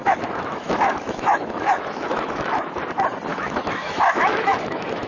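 Several dogs barking and yipping in short, repeated calls over a steady hubbub of voices, the loudest bark about four seconds in.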